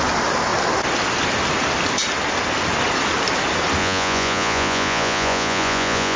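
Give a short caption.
Steady rush of a mountain stream running over rocks.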